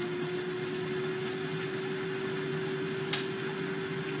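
Farberware air fryer running with a steady hum from its fan, while hot oil sizzles and spits faintly around an egg frying in a pan inside it; one sharper pop about three seconds in.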